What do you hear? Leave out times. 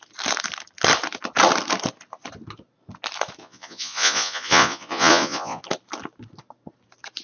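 Foil trading-card packs crinkling and being torn open by hand, in several separate bursts of rustling with quieter gaps between.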